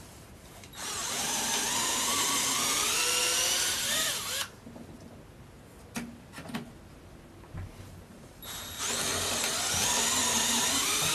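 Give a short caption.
Electric drill boring dowel holes in pine.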